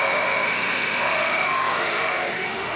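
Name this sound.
rotary polisher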